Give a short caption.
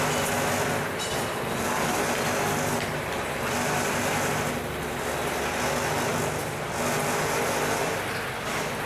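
J H Day ribbon mixer running.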